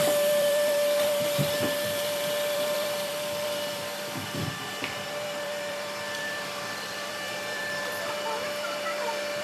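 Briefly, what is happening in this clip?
Several robot vacuums running together on a hardwood floor, a steady motor whine with a held tone.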